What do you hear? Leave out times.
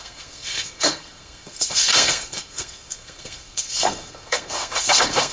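Workshop items being handled and set down: a few separate knocks and clatters.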